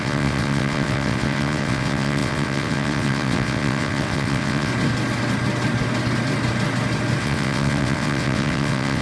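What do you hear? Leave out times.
Steady mechanical hum of a Polaroid Polarvision player's motor running as it plays a silent film cassette: a low, even drone with a faint thin whine above it.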